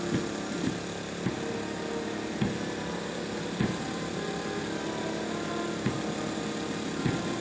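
A steady engine hum with irregular low knocks.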